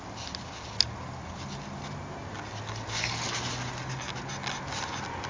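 Outdoor yard ambience dominated by a low, steady droning hum, with one sharp click about half a second in and two short rustling bursts, about halfway through and near the end.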